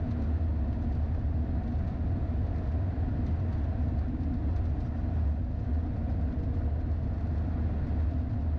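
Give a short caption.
Steady low rumble of a MAN LE280B 4x4 truck travelling along the motorway, picked up by a GoPro on a pole above the cab roof: engine, tyre and wind noise blended into one unbroken drone.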